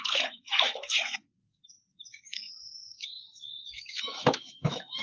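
Water poured from a jug into a large aluminium pot, splashing and stopping about one and a half seconds in. Then a bird chirps and a knife clicks sharply a couple of times against an onion being peeled.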